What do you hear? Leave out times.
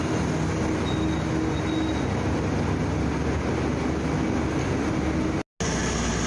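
KTM Komuter electric multiple unit pulling in along the platform, a steady low hum of its traction gear and wheels.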